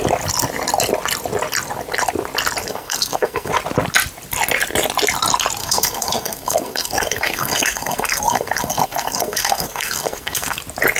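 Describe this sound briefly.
Close-miked wet eating sounds of cup jelly: slurping the jelly from its cup and chewing it, dense squishy clicks and smacks.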